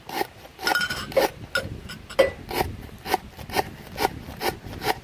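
Knife slicing through stalks on a wooden chopping board, a steady run of short crisp cuts about two a second.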